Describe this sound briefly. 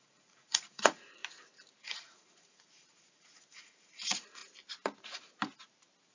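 Hands working double-sided tape onto cardstock: scattered sharp clicks and short rustles as the tape is pulled off its roll and pressed along a card flap, with quiet gaps between.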